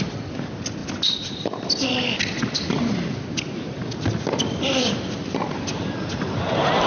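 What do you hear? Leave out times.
A tennis rally on an indoor hard court.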